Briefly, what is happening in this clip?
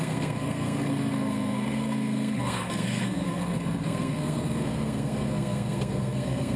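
Chevrolet 305 V8 of a bomber-class stock car at racing speed, heard from inside the cockpit.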